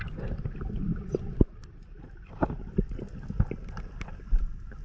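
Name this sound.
water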